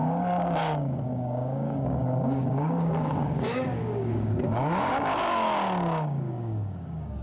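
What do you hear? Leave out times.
Devon GTX's modified Dodge Viper V10 revved from idle in a few short blips.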